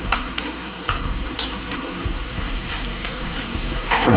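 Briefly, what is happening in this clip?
Sharp clicks and taps of a utensil against a frying pan of heating cooking oil.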